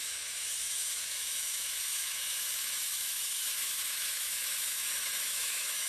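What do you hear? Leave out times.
3D-printed RC screw-tank's electric drive motors and gearbox running with a high whine, getting louder as it approaches.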